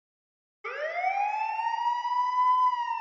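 Police car siren starting about half a second in, its pitch rising then holding steady, with a slight dip at the end.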